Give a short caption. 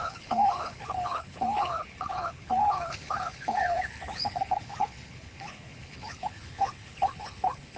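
White-breasted waterhens calling.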